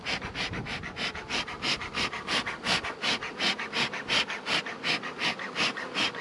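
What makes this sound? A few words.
bee smoker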